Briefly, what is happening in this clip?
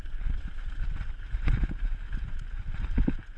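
Mountain bike descending a dirt singletrack at speed: wind noise buffets the microphone under a constant low rumble, with frequent knocks and rattles as the bike jolts over bumps in the trail.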